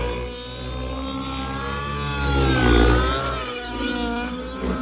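Nitro-fuelled RC model helicopter's glow engine and rotor running under changing load in aerobatic flight. Its pitch rises and falls, dipping and recovering about three seconds in, where it is loudest.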